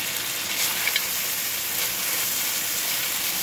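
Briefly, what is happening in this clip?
Chicken pieces and onion sizzling in a hot wok while a metal spatula stirs and scrapes them, with scattered clicks of the spatula against the pan.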